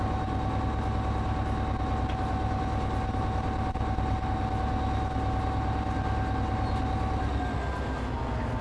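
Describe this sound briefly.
Diesel freight train heard from the cab while running along the main line.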